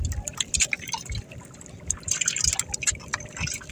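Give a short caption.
Sea water splashing and lapping against the hull of a small outrigger boat in uneven, irregular bursts, with scattered small drips and clicks.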